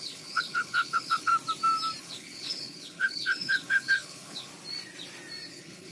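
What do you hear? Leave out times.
A brooder full of Japanese quail chicks peeping without pause, a dense chorus of short, high, falling chirps.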